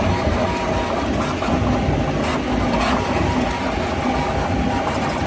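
A 3D printer running: a steady mechanical hum with a few faint clicks.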